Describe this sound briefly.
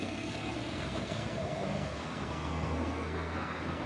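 Road traffic: motor vehicles passing, the noise swelling and fading a few times.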